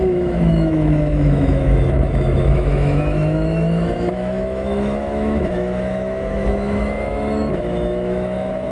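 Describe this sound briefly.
Porsche 911 GT3 RSR race car's flat-six engine heard from inside the cockpit at speed.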